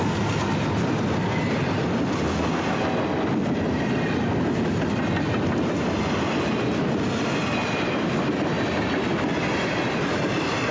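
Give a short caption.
Freight train passing close at speed: a loud, steady rumble of steel wheels on rail with a rhythmic clickety-clack of the cars rolling by.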